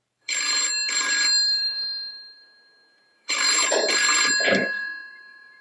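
Telephone bell ringing twice, each ring a quick double burst that fades away.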